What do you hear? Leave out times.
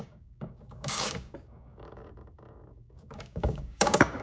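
Hand socket ratchet clicking in quick runs of strokes as 1/4-20 bolts are run into the threaded inserts of a Vintage Air evaporator housing.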